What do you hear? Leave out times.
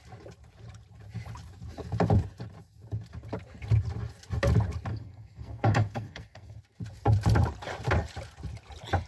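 A large hooked tuna splashing and thrashing against the side of a small wooden fishing boat.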